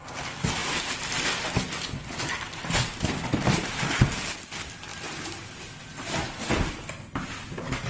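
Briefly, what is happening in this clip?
Plastic bag crinkling and cardboard box rustling as an amplifier is lifted out of its carton and unwrapped, with scattered knocks and bumps.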